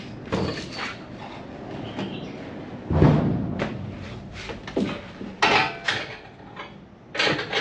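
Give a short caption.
Hand tools and metal parts clicking, knocking and clanking while a titanium exhaust is unbolted from its V-band clamps and rubber hangers under a car: irregular sharp knocks throughout.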